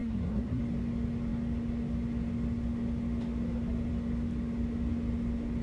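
Refrigerator running with a steady hum over a low rumble; the owner says the refrigerator is on its last leg.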